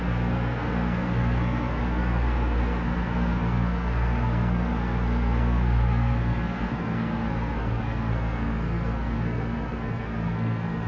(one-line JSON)
{"title": "Düsseltal, Düsseldorf, Deutschland - Düsseldorf. Ice Stadium, Ice machine", "date": "2012-12-11 07:10:00", "description": "Inside the old Ice Stadium of Duesseldorf. The sound of the ice machine driving on the ice cleaning the ice surface. In the background the street traffic from the nearby street.\nThis recording is part of the exhibition project - sonic states\nsoundmap nrw -topographic field recordings, social ambiences and art places", "latitude": "51.24", "longitude": "6.80", "altitude": "46", "timezone": "Europe/Berlin"}